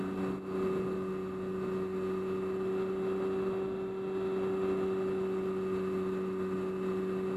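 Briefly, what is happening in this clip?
Electric motor and propeller of an FPV model aircraft running at steady cruise power, heard through the onboard camera: a constant droning hum with a higher whine above it.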